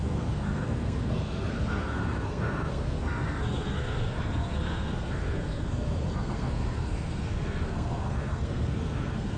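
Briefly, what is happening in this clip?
Outdoor ambience of many birds calling and chirping over a steady low hiss.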